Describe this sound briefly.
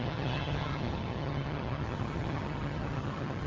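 Steady road traffic: cars running along the busy road below, a continuous rumble and tyre hiss.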